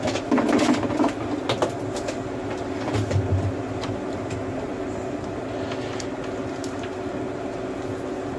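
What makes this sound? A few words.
clicks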